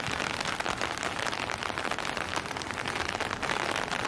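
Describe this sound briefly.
Steady rain falling, a dense, even patter of drops close to the microphone.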